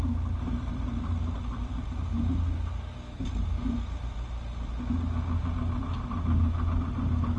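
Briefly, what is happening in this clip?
Case CX60C mini excavator's diesel engine running steadily while the boom and bucket are worked.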